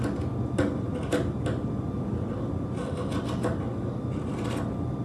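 Scissors snipping through bunches of yarn strands: a series of short, crisp snips, a few single ones and then a quick run of cuts about two and a half seconds in.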